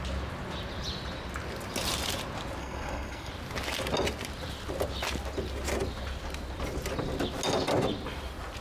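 A few scattered clicks and knocks from a car's bonnet latch and bonnet being handled, the loudest a sharp knock about seven and a half seconds in.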